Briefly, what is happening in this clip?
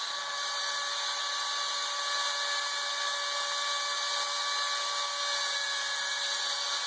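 Homemade CNC router milling a white plastic plate.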